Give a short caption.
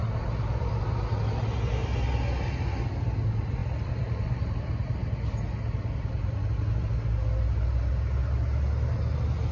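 A convoy of coach buses driving past one after another, their diesel engines giving a steady low rumble.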